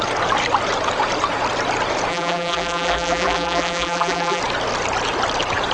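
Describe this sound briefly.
Water trickling and splashing steadily, like a small stream.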